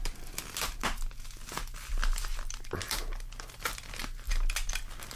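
Plastic mailer bag crinkling and tearing as it is handled and slit open with a utility knife, in a run of irregular crackles.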